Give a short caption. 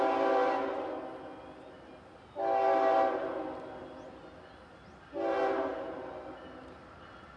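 Multi-chime air horn of a CSX intermodal train's diesel locomotive, blown in a long series of long and short blasts as the train approaches.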